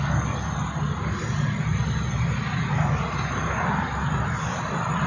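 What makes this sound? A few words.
traffic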